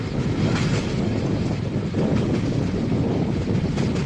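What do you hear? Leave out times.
Railway inspection trolley running along the track: a steady loud rumble with its wheels rattling and clattering on the rails throughout.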